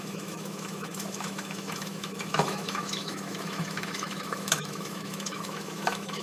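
Breaded walleye frying in a pot of hot oil, a steady crackling sizzle over a low hum, with a few sharp clicks of metal tongs against the pot as the golden-brown, floating pieces are lifted out.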